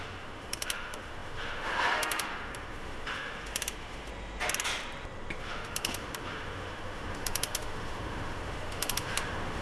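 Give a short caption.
Hand ratchet clicking in short bursts, with metal clinks of socket and tool handling, while the stripped injector clamp bolt thread in the cylinder head is worked out by hand for a Helicoil insert. Now and then a longer metal scrape comes in.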